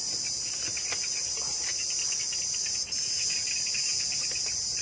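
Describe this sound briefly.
Insects calling in a dense, steady, high-pitched chorus that dips briefly a few times.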